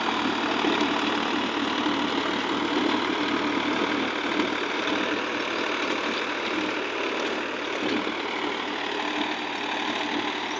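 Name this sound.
tractor engine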